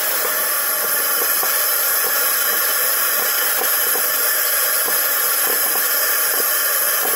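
Coleman Dual Fuel liquid-fuel camp stove burner hissing steadily as it burns under a percolator coffee pot, with faint irregular ticks.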